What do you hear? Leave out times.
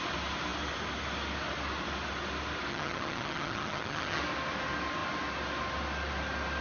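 Heavy industrial machinery noise from an overhead crane and pit furnace lifting a red-hot gear forging.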